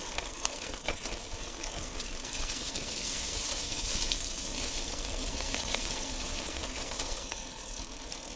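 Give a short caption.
Mountain bike ridden over a wet, rooty forest trail: tyres on mud and roots, with the frame and chain rattling and clicking over the bumps and a low rumble throughout.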